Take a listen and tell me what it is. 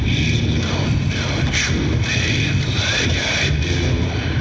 Sound effects > Human sounds and actions
shit faced - True Pain
Here is a voice sound I made using my deepest tone in my voice with a few effects, I hope you like it?
Badass, Creepy, Scary, Voiceover